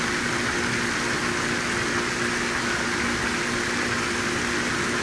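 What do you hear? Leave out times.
Steady mechanical hum: two low, even tones over a constant hiss, unchanging throughout.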